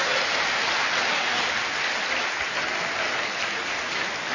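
Audience applauding, tapering off slightly toward the end.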